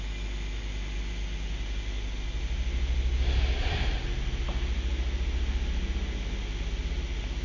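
Steady low hum and hiss of background noise from a microphone, with a brief soft rustling swell about three and a half seconds in and a faint tick just after.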